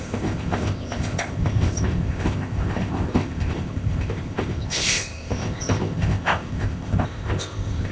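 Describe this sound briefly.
Freight train of covered hopper cars rolling past: a steady low rumble with wheels clicking over the rail, broken by several brief high-pitched wheel squeals.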